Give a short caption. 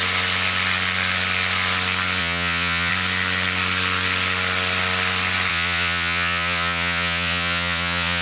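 A steady, unchanging engine drone with a continuous hiss of water spraying from hoses.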